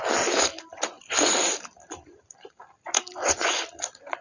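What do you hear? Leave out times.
A person eating mutton curry by hand with many short wet chewing and biting sounds.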